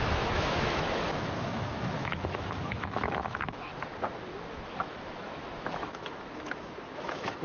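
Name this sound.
river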